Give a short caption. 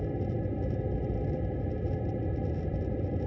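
Jet airliner cabin noise during the descent to land, heard from a window seat over the wing: a steady rumble of the engines and rushing air, low and even, with faint steady hums above it.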